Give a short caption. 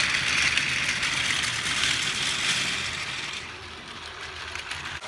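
Battery-powered Plarail toy train running on plastic track: the small motor and gearbox whirring steadily while the wheels rattle over the track joints.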